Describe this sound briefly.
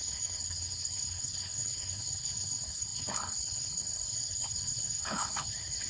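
Insects droning steadily, a continuous high buzz at two pitches.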